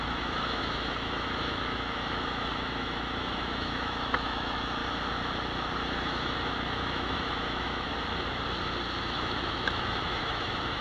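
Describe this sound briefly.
Steady rush of wind and road noise from a mounted camera on a moving vehicle.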